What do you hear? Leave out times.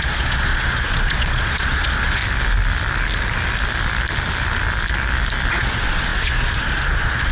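Egg frying in a pan.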